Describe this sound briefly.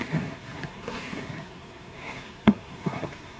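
Hand kneading a soft yeast dough of flour, butter and milk in a plastic bowl.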